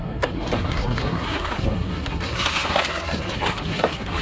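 A hooked sheepshead thrashing and splashing at the water's surface beside a kayak, the splashing growing busier about halfway through, over a steady rumble of wind on the microphone.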